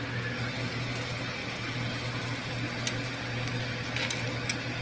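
Butter-topped mussels cooking on a grill pan over the stove: a steady low hum under a soft hiss, with a few faint pops.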